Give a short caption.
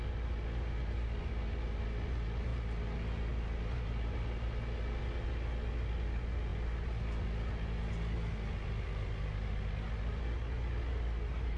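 Triumph Tiger 1200 motorcycle's inline three-cylinder engine running at a steady speed while the bike is ridden.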